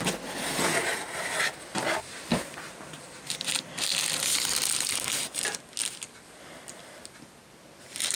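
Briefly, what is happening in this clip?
Clear plastic sleeve on a record box set crinkling and rustling as it is handled and pulled away, in several irregular bursts.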